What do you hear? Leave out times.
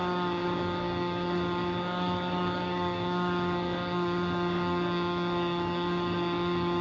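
Big Stick 60 RC model airplane's engine and propeller running at a steady, even pitch in flight, heard from on board.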